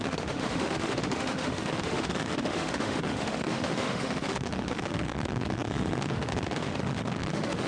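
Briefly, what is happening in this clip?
Sport motorcycle riding at speed: heavy wind rush buffeting a handheld phone's microphone over the engine's running noise.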